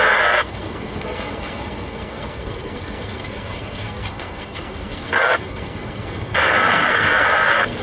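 Train of flatcars loaded with track-maintenance machines rolling past, with a steady low rumble of wheels on rail. A railroad scanner radio breaks in with loud bursts of static, once at the start, briefly about four and a half seconds in, and again for over a second near the end.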